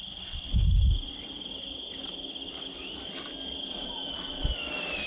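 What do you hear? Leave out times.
Steady, high-pitched night chorus of crickets and other insects, in several overlapping shrill bands.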